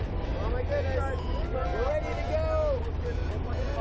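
A small aircraft's engine and propeller droning steadily inside the cabin in flight, a constant low rumble, with people's voices raised over it.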